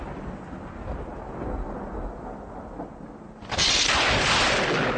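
Thunder rumbling and dying away, then a sudden sharp thunderclap about three and a half seconds in that rolls on loudly.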